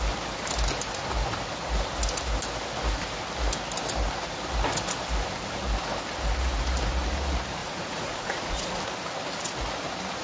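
Knife cutting carrot: irregular sharp clicks and knocks, with low knocks that stop about seven and a half seconds in, over a steady hiss.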